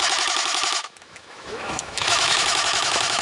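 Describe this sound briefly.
Airsoft electric rifle, a Galil replica, firing full-auto in several rapid bursts: a fast, even chatter of gearbox cycles and BB shots. There is a short break after the first burst, and longer bursts follow.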